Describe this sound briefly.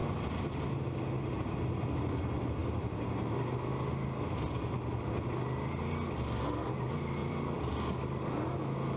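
Dirt modified race car's V8 engine at race speed, heard from inside the cockpit.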